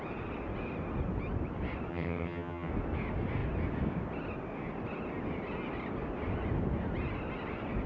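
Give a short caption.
A colony of burrowing parrots calling, many harsh squawks overlapping in a continuous chorus, with wind buffeting the microphone.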